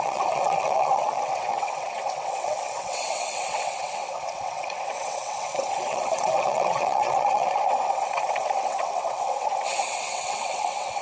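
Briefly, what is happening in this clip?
Scuba diver breathing through a regulator underwater.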